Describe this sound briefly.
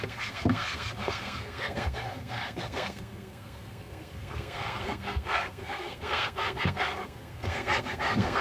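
Foam pad rubbing back and forth over a plastic car dashboard, spreading Armor All protectant in bursts of quick strokes.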